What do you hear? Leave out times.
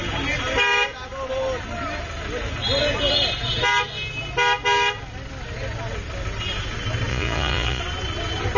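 Vehicle horns honking in several short blasts, some in quick pairs and clusters. They sound over the continuous chatter and shouting of a street crowd and the low rumble of a vehicle engine.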